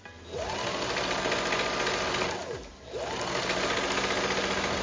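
Electric domestic sewing machine stitching a seam: the motor speeds up, runs steadily, slows and stops about three seconds in, then starts again and runs on at steady speed.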